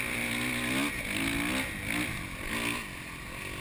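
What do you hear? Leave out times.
Dirt bike engine heard from on board while riding through sand dunes, revving hard, its pitch climbing and falling again and again with throttle and gear changes, with a few short drops in the engine note.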